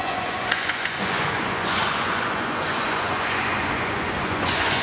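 Ice hockey play in an indoor rink: a steady hiss of rink noise with swells of skates scraping the ice, and two sharp clacks close together about three-quarters of a second in.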